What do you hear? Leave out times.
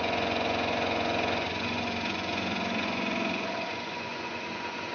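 A milling machine running.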